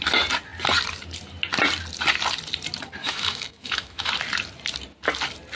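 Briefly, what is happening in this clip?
Wet, irregular squelching of a hand kneading chicken pieces into a spice-and-flour coating in a steel bowl.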